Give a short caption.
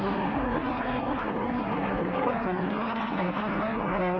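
Kawasaki SX-R 1500 stand-up jet ski running at speed, a steady engine note under a loud rush of wind and water spray.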